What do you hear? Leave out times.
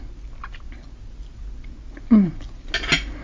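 Close-miked chewing of a hibachi chicken, steak and vegetable meal, with an eating utensil clinking sharply against the dish several times.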